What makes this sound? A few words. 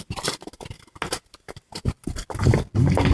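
rooster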